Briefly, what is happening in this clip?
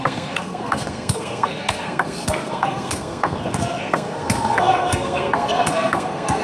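A long table tennis rally.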